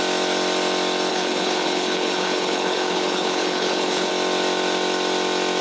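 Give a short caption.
Air compressor running steadily, a constant hum with many overtones, under the hiss of compressed air from a paint spray gun.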